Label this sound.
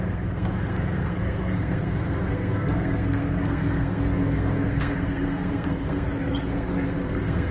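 forklift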